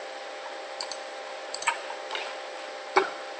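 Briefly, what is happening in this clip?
Computer mouse clicking.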